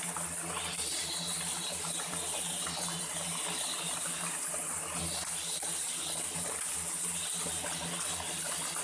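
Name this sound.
hoe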